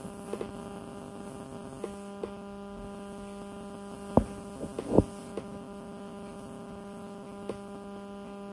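A faint, steady electrical hum, with a lower tone joining it about two seconds in, and a few light clicks near the middle.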